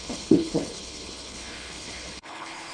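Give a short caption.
A pot of freshwater crayfish simmering in broth on the stove: a steady hiss with a few sharp clicks and knocks.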